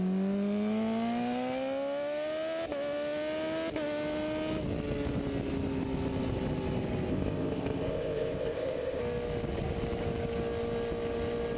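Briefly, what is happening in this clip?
BMW S1000RR superbike's inline-four engine at race speed, heard from an onboard camera.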